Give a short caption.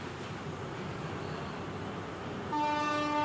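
Ordinary passenger train standing at a halt, with a steady rumble.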